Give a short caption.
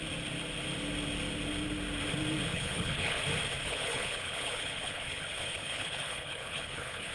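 Chevy Avalanche V8 with a Flowmaster exhaust revving up as the truck accelerates through soft sand, with three throttle pushes.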